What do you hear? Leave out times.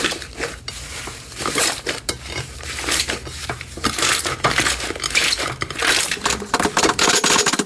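Slime being kneaded, pressed and pulled apart by hand: a dense string of sticky pops, clicks and crackles.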